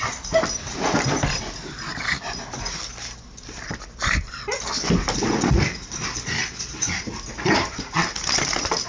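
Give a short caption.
A mastiff and a dachshund playing: scattered short barks and yips.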